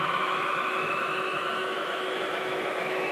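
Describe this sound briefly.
HO scale model diesel locomotives running along the layout track, a steady whirring hum.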